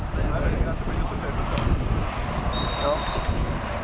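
Wind buffeting the microphone with a steady low rumble, under faint shouts from the players. About three seconds in comes one short blast of a referee's whistle.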